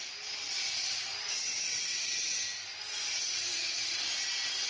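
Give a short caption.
A brief knock.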